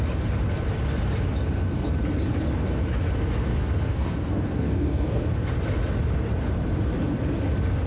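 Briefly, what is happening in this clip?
Freight train's container wagons rolling steadily past at a level crossing: a continuous low rumble with wheels clattering on the rails. A thin steady high tone runs under it.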